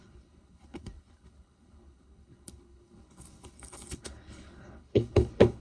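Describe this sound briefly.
Trading cards being handled on a table: soft slides and small clicks.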